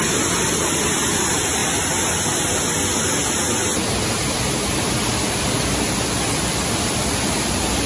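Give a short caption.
A waterfall pouring into its plunge pool: a steady, even rush of falling water. Its tone shifts slightly a few times.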